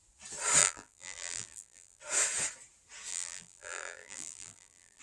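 A man breathing hard through a core exercise, with short, forceful breaths about once a second.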